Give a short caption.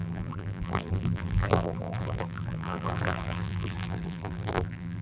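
Water splashing and sloshing irregularly as a puppy wades and jumps about in shallow tubs of water, starting with a tennis ball plopping into a stock tank with a loud splash.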